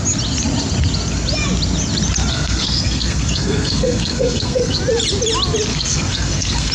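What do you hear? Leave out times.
Many small birds chirping and calling in roadside trees.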